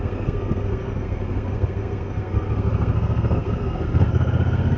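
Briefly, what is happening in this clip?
Honda Africa Twin's parallel-twin engine running while the bike is ridden, its pitch falling and rising several times with the throttle.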